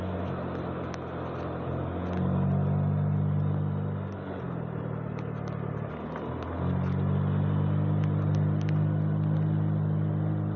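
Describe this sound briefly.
Honda Vario 125 scooter's single-cylinder engine running under way.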